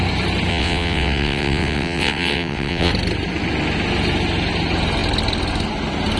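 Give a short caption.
The diesel engine of a Sonalika DI-50 tractor runs steadily as the tractor manoeuvres with a loaded trolley.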